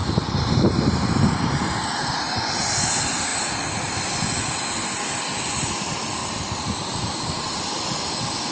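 Business jet passing close by, its jet engines making a steady rushing noise with a strong high hiss that sets in about two and a half seconds in.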